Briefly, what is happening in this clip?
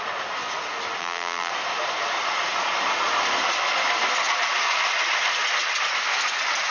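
Ride-on miniature railway train running along the track: a steady rushing noise scattered with quick clicks of small wheels over the rail joints, growing slightly louder.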